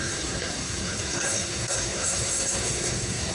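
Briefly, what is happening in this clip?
Pieces of bread frying in a stainless steel frying pan, sizzling steadily.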